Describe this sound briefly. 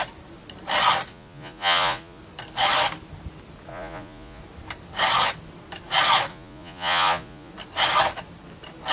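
A hand file rasping across a chainsaw chain's cutting teeth, sharpening the chain.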